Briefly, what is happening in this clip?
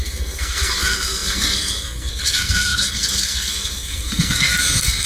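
Freight train tank cars rolling past on steel wheels: a steady low rumble and hiss of wheels on rail, with occasional knocks and a few short, faint wheel squeals.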